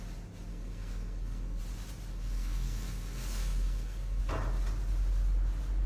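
Kitchen handling at a counter: a plastic bag rustling, then a knock about two-thirds of the way in, over a low steady hum.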